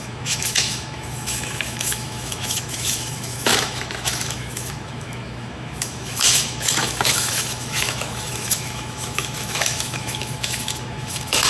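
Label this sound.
paper handling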